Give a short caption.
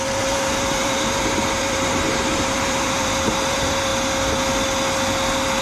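Ridgid wet/dry shop vacuum running steadily with a constant whine, its hose sucking dirty water and debris out of a rooftop air conditioner's condensate pan.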